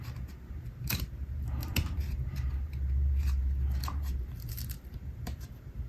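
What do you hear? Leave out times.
1993 SkyBox trading cards being handled and sorted by hand: faint, scattered clicks and scrapes of card stock sliding and being laid down on a stack.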